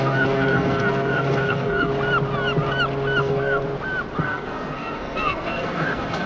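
Seagulls calling over and over in short falling cries, about two a second, over a hiss of sea. A low steady horn tone sounds with them and stops about three and a half seconds in.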